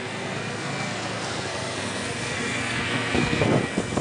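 Road and wind noise of a moving vehicle heard from on board, a steady rush that grows louder near the end.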